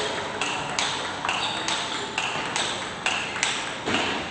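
Celluloid-style table tennis ball clicking off the rackets and the table in a rally, about two sharp hits a second. The rally ends with a last hit about four seconds in.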